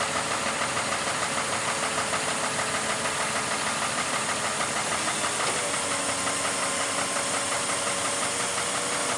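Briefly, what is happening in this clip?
Scania 470 hooklift truck's diesel engine running steadily while its hydraulics fold the hook arm down.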